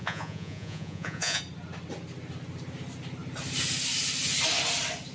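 Two light clinks of a metal fork on a china plate. About three and a half seconds in comes a loud hiss lasting about a second and a half, over a steady low hum.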